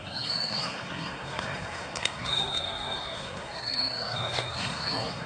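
Light knocks and soft splashes as chunks of cut squash are set into water in a clay bowl. Over them a bird gives thin, high whistled calls: held notes repeated several times, some ending in a short upward slide.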